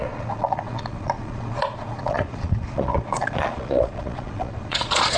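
Small clicks and taps of hands handling wires and a foam flying wing, over a faint steady low hum; about five seconds in, a louder rustling scrape as the foam wing is slid across the cutting mat.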